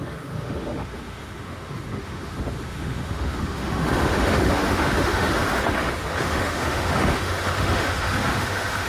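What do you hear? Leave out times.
Wind rushing over the microphone of a rider on a Yamaha R15 V4 motorcycle, with the bike's engine and road noise beneath.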